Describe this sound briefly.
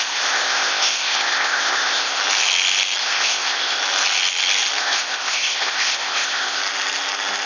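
Hand-held angle grinder with a sanding disc running against the wooden bowl of a ladle: a motor whine under scratchy abrasive rubbing as the wood is sanded.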